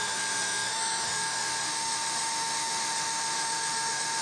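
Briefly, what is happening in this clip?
CNC router spindle running steadily with a high-pitched whine while its ball-nose router bit mills the face of a wooden 1911 pistol grip blank, with a constant hiss from the cut.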